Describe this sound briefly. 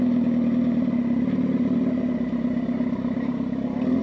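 Sport motorcycle engine idling with a steady hum.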